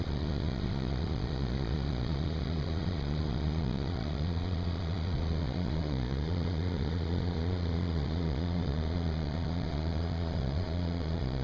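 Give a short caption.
Zenith STOL CH 750's engine and propeller droning steadily on the approach, heard inside the cockpit together with the rush of air past the cabin.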